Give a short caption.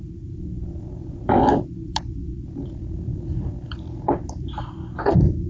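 Kitchen knife cutting raw chicken breast on a cutting board.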